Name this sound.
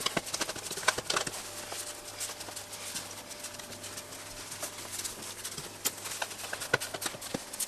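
hands on table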